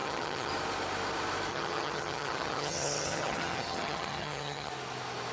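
International 955 tractor's diesel engine running steadily, its pitch rising and then falling back about halfway through as the revs change.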